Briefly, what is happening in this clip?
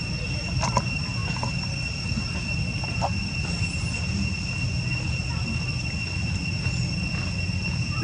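Insects trilling as one steady high-pitched tone over a low background rumble.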